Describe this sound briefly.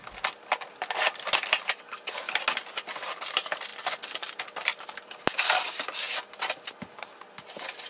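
A cardboard printer box being opened by hand and the printer pulled out in its moulded pulp packing.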